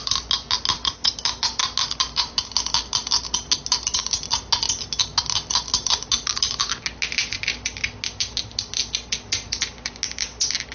Sound effects > Objects / House appliances
Shaking 2 dice closed and open handed
Shaking 2 dice. Starts with closed hands, then at around #0:12 I opened up my hand to get a different sound.